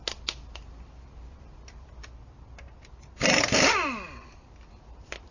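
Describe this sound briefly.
Pneumatic impact wrench loosening car wheel bolts.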